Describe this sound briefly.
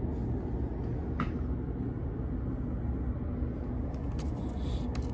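Steady low hum of an old walk-in cooler's refrigeration equipment running, with scattered light clicks and taps throughout.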